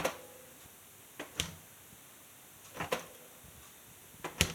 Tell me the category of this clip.
Sound effects > Objects / House appliances